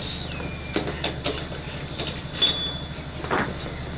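Scattered soft knocks and scuffs of a cow being walked on a dirt yard, over a steady low hum, with a short falling whistle about half a second in.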